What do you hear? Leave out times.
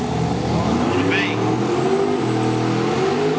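Fox-body Ford Mustang drag car doing a burnout in the water box: the engine revs up and down repeatedly, loud, while the rear tyres spin and smoke.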